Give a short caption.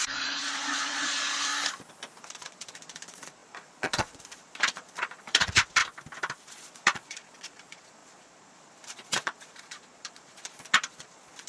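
Steady electric arc-welding hiss on the steel frame rails, running unbroken for over half the clip before cutting off suddenly. After it comes a quieter stretch of scattered sharp metallic knocks and clanks as the steel frame rails are handled.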